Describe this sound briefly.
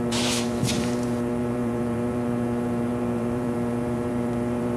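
Steady electrical hum with a buzzy stack of overtones.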